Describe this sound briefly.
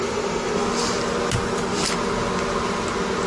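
A steady mechanical hum, like a fan running, with a few light knocks as dishes and pans are set down on a countertop.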